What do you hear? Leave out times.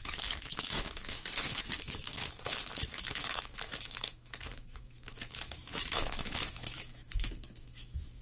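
Plastic wrapping on a sports card box and a sealed card pack being torn open and crinkled by hand, in irregular crackling bursts with a few sharp snaps.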